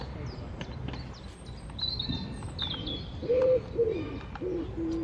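Small birds chirping, then a pigeon cooing from about halfway: a run of low, repeated coos, the later ones lower in pitch.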